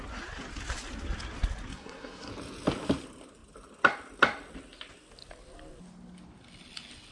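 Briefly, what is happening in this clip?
Mountain bike riding over a dirt and rocky trail: tyres crunching on gravel and leaf litter, the bike rattling over bumps with sharp knocks and clicks.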